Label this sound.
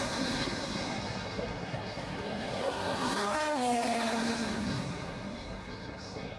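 race car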